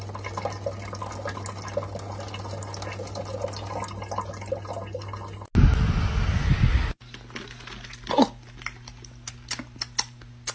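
A kitchen tap runs in a thin stream while a cat laps from it, giving a steady trickle with small ticks. About five and a half seconds in, this gives way to a loud low rumble lasting about a second and a half. A quiet room with a few faint clicks follows.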